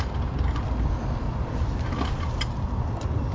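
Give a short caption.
A steady low rumble with several short, sharp clicks and light metal taps from threaded gas-pipe fittings being handled and fitted at a gas meter.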